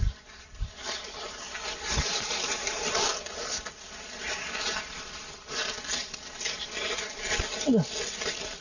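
Forest insects buzzing, with rustling and a few low thumps. A brief falling tone comes about seven and a half seconds in.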